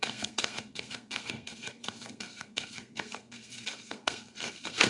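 Angel oracle cards being shuffled by hand: a quick, irregular run of papery flicks and slaps, about four or five a second, with a sharper snap about five seconds in as a card pops out of the deck.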